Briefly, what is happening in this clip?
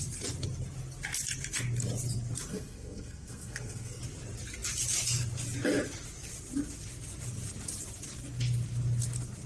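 Scattered handling noises: short clicks, knocks and brief hissy rustles as the TV is plugged in and handled, with a low hum that comes and goes.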